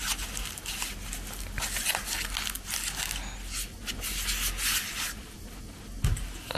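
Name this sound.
handling noise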